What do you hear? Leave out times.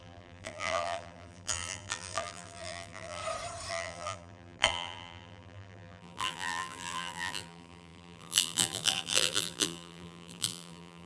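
Metal spoon stirring and scraping curry in an aluminium pressure cooker, with a few clinks of metal on metal.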